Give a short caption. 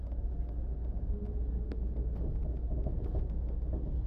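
Shonan Monorail 5000 series suspended monorail car under way, heard from inside: a steady low rumble of its rubber-tyred bogies running in the overhead track beam.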